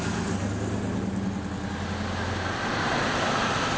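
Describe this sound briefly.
Cars driving past one after another at low speed.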